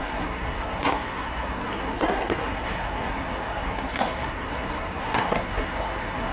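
Tennis ball struck back and forth by racquets during a rally: about five sharp hits, roughly a second or more apart, the loudest a little under two and a half seconds in, over a low steady hum from the crowd in the stands.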